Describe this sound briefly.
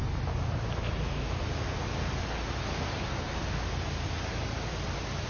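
Steady rushing noise of a large waterfall, deep and even.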